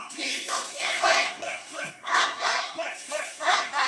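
A small crowd of protesters chanting slogans in unison, with short shouted syllables in a steady rhythm of about three a second.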